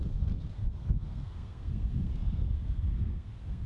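Wind buffeting the microphone: a loud, gusting low rumble, with one sharp click just after the start.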